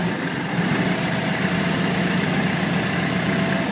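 Glass-bottom boat's engine running steadily, a constant low drone with hiss over it.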